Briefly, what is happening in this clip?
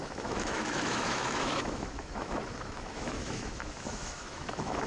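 Wind buffeting the microphone of a camera riding on a fat bike, over a steady low rumble of fat tyres rolling on frozen leaves and thin snow, with occasional small clicks and knocks from the trail.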